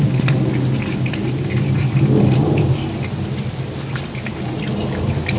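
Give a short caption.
Several kittens crunching dry cat kibble.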